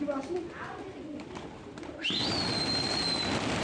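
Domestic pigeons cooing softly, then about two seconds in a sudden loud rush of many wingbeats as the flock takes off. A long high whistle sounds over the wingbeats and falls slightly in pitch.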